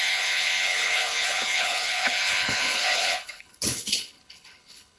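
Electric hair clippers buzzing steadily while cutting hair, then switched off about three and a half seconds in, followed by a few faint clicks.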